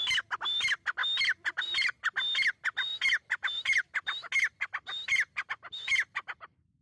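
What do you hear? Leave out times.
Grey francolin (teetar) calling.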